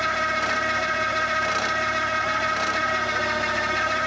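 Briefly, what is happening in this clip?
Massey Ferguson 9500 tractor's engine running steadily, driving a tractor-mounted hydraulic auger piling machine as it bores into soil and is lifted back out, with a steady whine over the engine.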